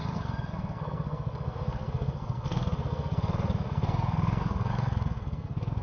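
Vintage trials motorcycle engine running at low, varying revs as it is ridden slowly over rocks. It grows louder about halfway through as the bike passes close by.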